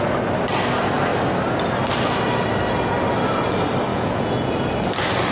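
Busy badminton hall: a steady murmur of spectators' voices, cut by a few sharp smacks of rackets hitting shuttlecocks on nearby courts, the loudest about five seconds in.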